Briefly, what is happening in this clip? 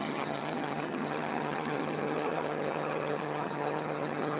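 Engine of a truck-mounted hydraulic borewell pipe-lifting rig running steadily at a constant speed while the rig hoists pipe from the borewell.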